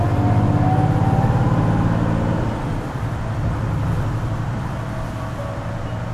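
Isuzu Erga Hybrid city bus's diesel-hybrid drivetrain heard from inside the cabin, the engine running hard under acceleration with a slowly rising whine over it, then easing off about two and a half seconds in.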